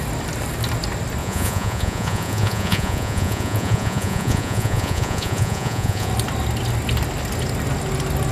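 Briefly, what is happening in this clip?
Water draining in a thin stream from a flood-damaged Yamaha R6 engine's crankcase and splashing into a metal tin can, a sign of water in the engine.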